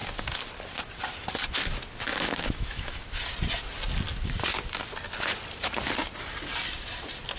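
Shovel blade chopping into grass sod and soil, a handful of irregular strokes, each a short crunch of cutting roots and dirt.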